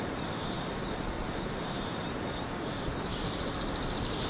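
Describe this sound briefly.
Forest ambience: a steady hiss with scattered bird calls and high insect trills.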